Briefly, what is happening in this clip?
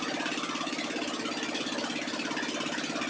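Lathe running steadily with an 8 mm keyway milling cutter spinning in its chuck, cutting a keyway into a shaft clamped in the tool post. A constant machine hum over a continuous hiss.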